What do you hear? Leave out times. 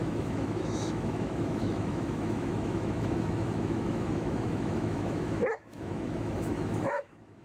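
Dog growling low and continuously, with a few short sharp barks.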